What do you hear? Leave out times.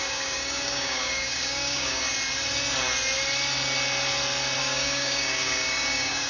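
Align T-Rex 250 electric RC helicopter hovering: the steady high-pitched whine of its motor and drivetrain with the rotor buzz.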